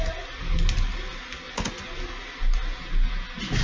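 Computer keyboard and mouse clicks: a few separate sharp clicks, the loudest about two seconds in, with a couple of dull low bumps in between.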